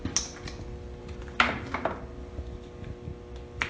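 A few light clicks and knocks of hands handling parts on a tubing notcher, the loudest about one and a half seconds in, over a faint steady hum.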